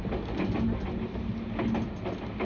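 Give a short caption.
Electric commuter train heard from inside the car, wheels clicking over rail joints and points with a steady low rumble as it slows into a station.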